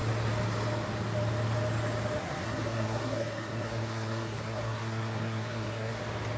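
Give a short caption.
Steady city road traffic noise with a low rumble, heard from an elevated walkway above the road.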